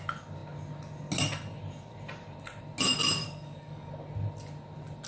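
A few soft clinks of cutlery and a plate, then a short, crisp crunch near the end from the wrapper of a fried spring roll (lumpia), which is very crunchy.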